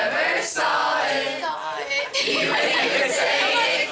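A class of teenagers singing a Christmas carol together without accompaniment, many voices at once with some chatter mixed in.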